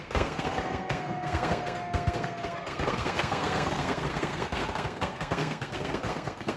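A long string of firecrackers, announced as 2000 crackers, going off in a rapid, continuous run of sharp bangs that dies away about six and a half seconds in.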